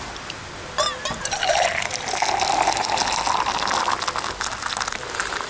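Just-boiled water poured from an aluminium camping kettle into a tall mug. It is a faint pour that starts about a second in and rises slowly in pitch as the mug fills.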